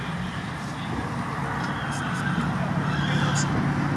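A horse whinnies over a low engine rumble that grows steadily louder, with voices in the background.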